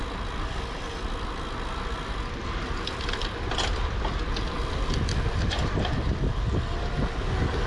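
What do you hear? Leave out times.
Steady wind rush on the camera microphone and tyre rumble from a gravel bike being ridden.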